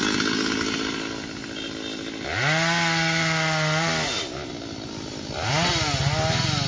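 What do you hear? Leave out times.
Two-stroke chainsaw cutting in a tree, revved in short bursts that each rise in pitch and drop back to idle.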